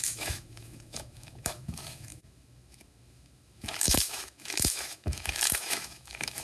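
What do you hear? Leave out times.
White glue floam slime packed with white and blue foam beads, pressed and squished by hand, crackling and crunching as the beads give.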